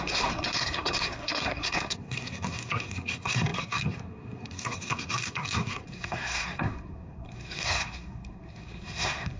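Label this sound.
kitchen knife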